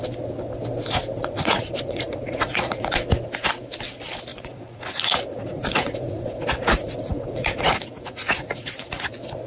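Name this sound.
slime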